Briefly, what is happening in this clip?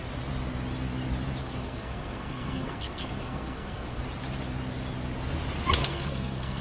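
Hummingbirds giving short, high-pitched chirps and twitters in scattered bursts over a steady low hum.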